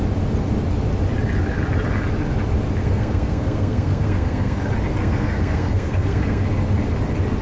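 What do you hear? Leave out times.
A steady low hum of room background noise, with no clear sound of the liquid starch being poured.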